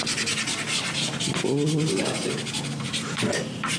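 Soft pastel stick scratching across drawing paper in rapid back-and-forth strokes, about eight a second, as an area is filled in with colour. A brief faint voice comes in about one and a half seconds in.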